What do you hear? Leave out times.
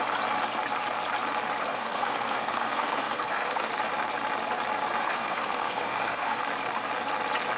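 Steady running noise of an aquarium's water pump and moving water, with a faint steady hum and a dense fine crackle throughout.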